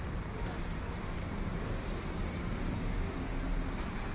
Zhongzheng Road - in the street
Traffic Noise, Sony PCM D50 + Soundman OKM II
Zhongli City, Taoyuan County, Taiwan, August 2013